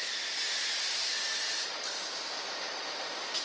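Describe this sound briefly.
Steady noise of running gear-cutting machines and an industrial robot arm loading gears.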